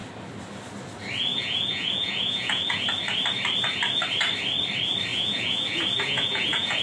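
Alexandrine parakeet giving a fast run of shrill, evenly repeated calls, about four a second, starting about a second in.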